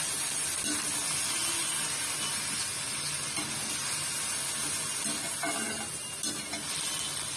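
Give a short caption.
Steel ladle stirring pumpkin pieces in a kadai of hot oil, spices and freshly added water: a steady sizzle with scattered sharp knocks of the ladle against the pan.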